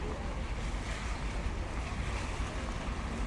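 Wind buffeting the microphone: a steady, fluctuating low rumble under an even outdoor hiss.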